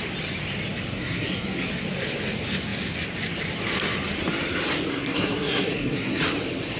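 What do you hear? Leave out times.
Low outdoor ambience with occasional short bird chirps, and faint rustles as seasoning is sprinkled over raw meat cubes and they are turned by hand.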